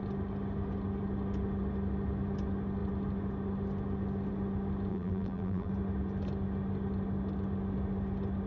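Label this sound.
bus engine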